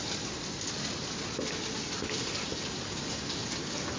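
A faint steady hiss with a few light knocks of a knife on a wooden chopping board.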